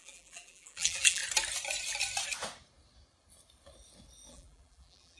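A wire whisk beating eggs in a glass bowl, its wires clinking and scraping rapidly against the glass, loudest for about a second and a half in the middle. The whisking stops and rice flour is poured onto the eggs with a soft rustle.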